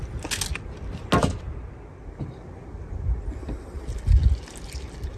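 Milk poured from a plastic jug onto bran flakes and berries in a bowl, a faint trickle and patter in the last couple of seconds. A couple of sharp clicks come before it, and there is a dull low thump about four seconds in.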